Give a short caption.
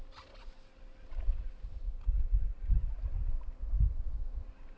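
Wind rumbling over the camera microphone in gusts, with water lapping against a small boat's hull.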